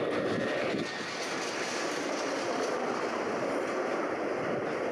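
Vintage Lisbon tram on route 28, an old car rebuilt with new trucks and electrical equipment, running on its street rails. It is loudest for about the first second as it passes close, then runs on more quietly.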